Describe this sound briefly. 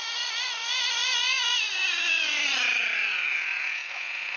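HPI F4.6 two-stroke nitro engine of an RC monster truck running at high, wavering revs as it is driven, with the pitch rising and falling under the throttle.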